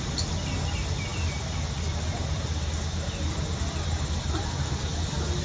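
Steady outdoor background: a low rumble under a high, even whine, with a few faint short chirps about half a second in.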